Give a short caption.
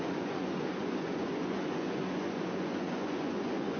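Steady, unchanging rush of ventilation noise beside a stalled subway train, with no wheel, brake or traction-motor sounds of a train on the move.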